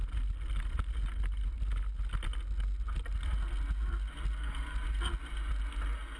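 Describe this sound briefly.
Rumbling wind buffeting and rattling from a bike-mounted action camera as a mountain bike rides fast down a rough dirt trail, with constant small knocks from the bumps.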